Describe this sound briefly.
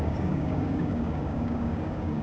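Interior sound of a Scania L94UB city bus on the move: its five-cylinder diesel engine and ZF automatic gearbox, the engine note rising and falling several times as the bus pulls ahead, changes gear and slows.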